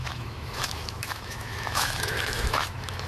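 Footsteps crunching through dry leaf litter and twigs, a string of irregular crackles and crunches at walking pace.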